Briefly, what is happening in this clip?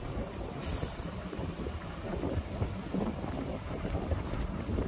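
Heavy earthmoving machinery rumbling steadily, with wind buffeting the microphone.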